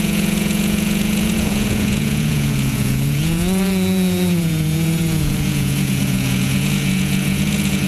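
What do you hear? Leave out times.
Brushless motors and propellers of a TBS Discovery quadcopter in flight, heard close up from on board as a loud, steady whine over a hiss of rushing air. The pitch shifts as the motor speeds change.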